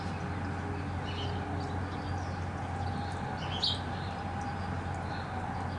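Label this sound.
bird wings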